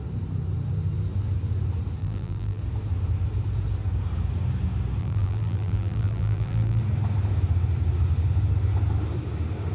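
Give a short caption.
Diesel-hauled express passenger train pulling into a station to stop. A low engine hum grows louder as it approaches.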